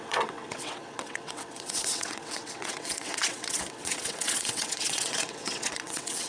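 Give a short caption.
Clear plastic shrink wrap being torn and peeled off a cardboard trading-card booster box, crinkling and crackling irregularly.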